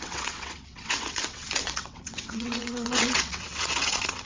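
Clear plastic sleeve crinkling as a rolled diamond-painting canvas is slid out of it by hand, in irregular rustles, with a brief low hum about halfway through.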